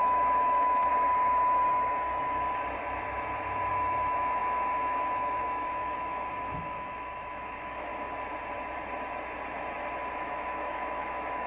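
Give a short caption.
A Tram D-80 CB radio's speaker plays a steady 1 kHz test tone over receiver hiss. It is a weak, tone-modulated signal from a signal generator, received during receive alignment, where the tone-to-noise balance is read on a SINAD meter.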